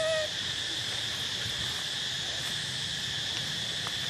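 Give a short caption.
Steady chorus of insects, a continuous high-pitched drone.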